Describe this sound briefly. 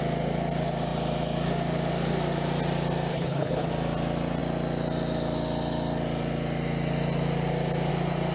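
Barreto tracked stump grinder's gasoline engine running steadily at a constant speed.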